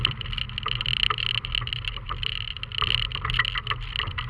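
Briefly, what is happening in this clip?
Fiat Panda 4x4 driving slowly over gravel and dirt tracks, its engine a steady low hum under the crunch of tyres on stones and frequent small knocks and rattles.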